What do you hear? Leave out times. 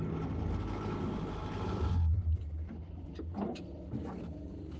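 Off-road 4x4 driving on a gravel track: its engine runs with a steady hum under a hiss of tyres on gravel.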